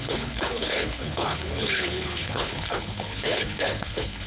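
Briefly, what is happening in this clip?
Metal ladle scraping and knocking against a steel wok as egg fried rice is stir-fried, with the sizzle of the frying rice.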